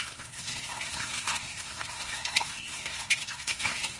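Water dripping and trickling from a woven bamboo fish trap tipped over an aluminium pot, with many small sharp clicks and taps as live shrimp and small fish drop and flick against the metal pot.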